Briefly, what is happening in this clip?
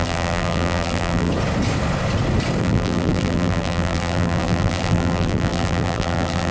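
Freeman 270 two-tie side-feed hay baler running while baling a windrow: its engine and plunger make a steady mechanical clatter of fast, close-spaced knocks over the running tractor.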